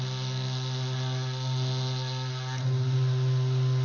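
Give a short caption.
Small 10,000 RPM DC motor running at full speed on a ceramic bearing, twisting wire into a Clapton coil: a steady hum.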